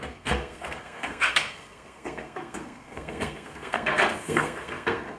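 Screwdriver knocking and scraping against the sheet-steel drawer of an IKEA Helmer cabinet as its tabs are bent over and its pins pushed in: a series of irregular knocks and rattles.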